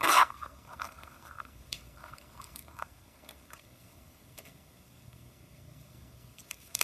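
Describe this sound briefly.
Dry decorations being handled and dropped onto slime: scattered crinkling and crunching of paper strips and plastic pieces.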